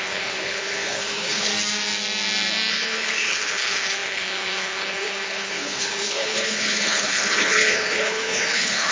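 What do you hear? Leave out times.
A control-line model airplane's small glow engine runs steadily at flying speed.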